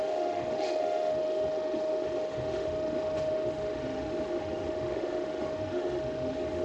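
Hynade MTS155 FX flux-core welder's cooling fan running, a steady whir with a constant whine.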